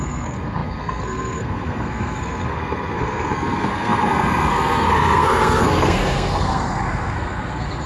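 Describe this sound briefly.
Street traffic ambience with a steady low rumble.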